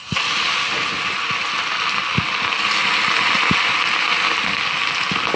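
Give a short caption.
Turmeric-coated fish pieces sizzling in hot oil in a kadai, the sizzle starting suddenly as they go into the oil, with scattered pops and spits.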